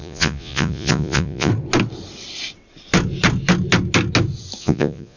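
Roofer's white-headed mallet striking thin sheet steel, folding a seam edge over by hand. Two runs of quick, sharp strikes, about three to four a second, with a short pause near the middle.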